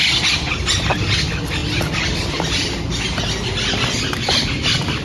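Footsteps crunching and rustling on a dry, leaf-strewn dirt path, in irregular bursts, with a few short faint squeaks.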